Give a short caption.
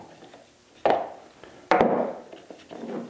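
Socket ratchet clicking in repeated short strokes as it loosens the 10 mm oil drain plug on an air compressor's pump crankcase.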